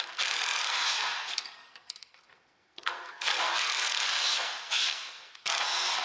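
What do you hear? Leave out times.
Cordless impact driver with a socket running rusty nuts and bolts off the engine mounts of a steel truck frame, in about six short bursts with pauses between them.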